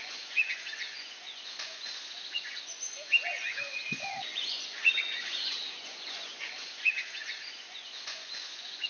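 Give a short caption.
Countryside ambience of assorted small birds chirping and calling, over a steady high insect-like whine.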